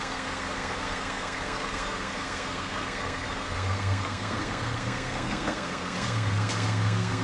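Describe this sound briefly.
A car engine idling steadily.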